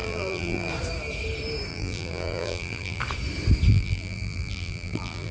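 Steady, high-pitched insect chorus, with a couple of soft low thumps about four seconds in.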